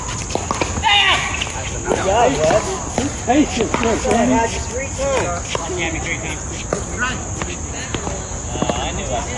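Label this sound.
pickleball paddle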